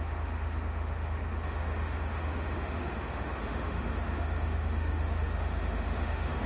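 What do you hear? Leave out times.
A V/Line VLocity diesel railcar set running past on the tracks.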